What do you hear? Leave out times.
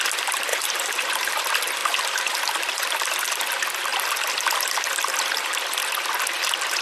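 Small stream running and trickling steadily, a light splashing and babbling with little low rumble.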